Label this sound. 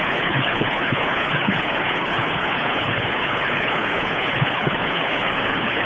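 scissors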